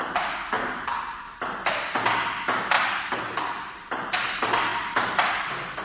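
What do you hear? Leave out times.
Table tennis rally: the celluloid/plastic ball clicking in a quick, even series off the table and the rubber-faced bats, one of them faced with antispin rubber.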